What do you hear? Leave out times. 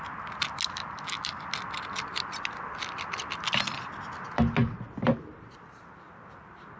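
Tin snips cutting thin sheet metal from a tin can: a run of sharp snips and clicks.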